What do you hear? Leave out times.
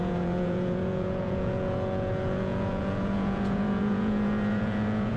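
Ford Puma Cup race car's four-cylinder engine heard from inside the cabin, running hard on track.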